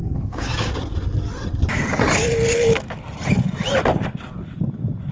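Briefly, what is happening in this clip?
Radio-controlled monster trucks running on a dirt course: motor whine and rumble.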